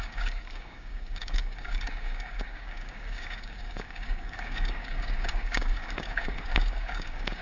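Downhill mountain bike clattering and rattling over a rough, rocky dirt trail, with frequent sharp knocks from bumps. Wind rumbles steadily on the helmet-mounted microphone.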